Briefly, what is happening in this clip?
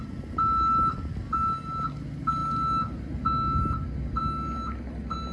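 A school-bus-type shuttle bus backing up.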